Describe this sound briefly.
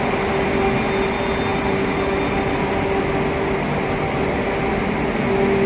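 Renfe CAF variable-gauge electric multiple unit pulling away, its traction motors and inverters humming with a few steady tones that come and go as the cars roll past.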